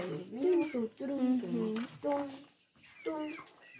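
Voices talking, broken by a short pause a little past halfway.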